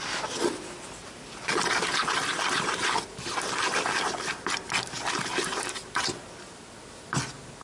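Heavy cream poured briefly over dark chocolate chips in a stainless-steel bowl, then a wooden spoon stirring the melting chocolate. The stirring is a wet scraping with frequent clicks of the spoon against the metal, running for about five seconds, with a sharper click near the end before the sound cuts off.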